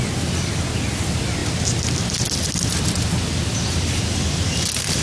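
Scratchy handling noise and a few sharp clicks as a cicada on a stick is set into a mesh cage, then short rasping buzzes near the end from the agitated male cicada, which sounds really mad.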